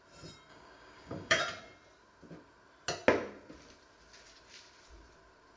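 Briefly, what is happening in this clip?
Kitchen items being handled and set down on a wooden worktop: a string of knocks and clatters.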